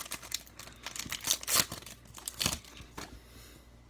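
A baseball card pack's wrapper being torn open and crinkled by hand: a quick string of sharp crackles and rips, loudest a little past the middle, going much quieter after about three seconds.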